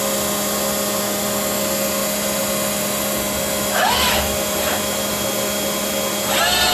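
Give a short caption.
Robot-driven random orbital sander running steadily on a cabinet door: a constant machine hum with several steady tones.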